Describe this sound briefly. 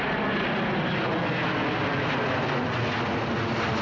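Airbus A380 jet engines rumbling steadily as the aircraft climbs away.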